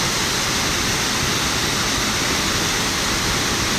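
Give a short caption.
Waterfall pouring over rock ledges into its plunge pool: a steady, loud rush of falling water.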